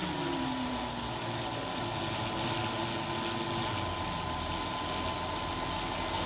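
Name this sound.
lathe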